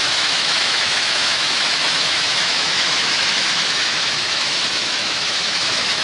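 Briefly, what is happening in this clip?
Torrential rain and hail from a supercell thunderstorm.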